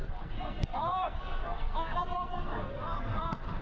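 Several voices shouting and calling out at once, some in long drawn-out calls, over a steady low wind rumble on the microphone.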